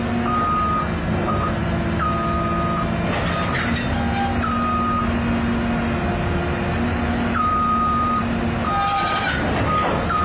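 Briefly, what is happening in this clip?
CAT 319D LN excavator on the move.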